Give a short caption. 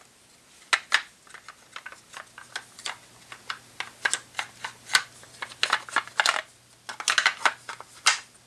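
Hard plastic clicking, knocking and scraping as the two halves of a polymer vise block for an AR-15 upper receiver are handled and pulled apart.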